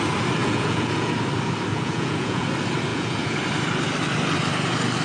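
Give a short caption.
Steady outdoor background noise with no distinct events, an even rushing hum with a faint steady whine running through it.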